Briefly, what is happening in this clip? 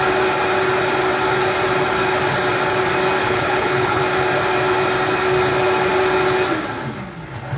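Vitamix blender running with soaked macadamia nuts and dates in the jar.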